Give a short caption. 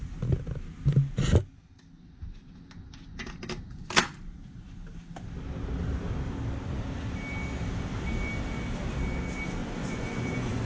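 Clicks and knocks as the cabin's balcony door is handled and opened, with one loud thump.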